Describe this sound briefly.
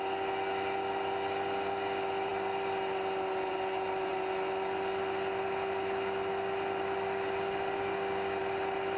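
Electric motor and pusher propeller of an X-UAV Talon RC plane running at steady throttle, heard through the onboard camera.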